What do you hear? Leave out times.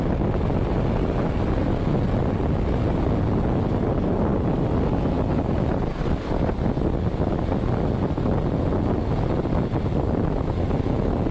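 BMW S1000RR inline-four sport bike running at high highway speed: a steady engine drone mixed with rushing wind.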